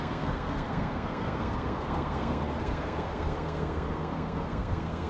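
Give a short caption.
City street traffic: motor vehicle engines running and passing, a steady roadway noise with a low engine hum that swells at times.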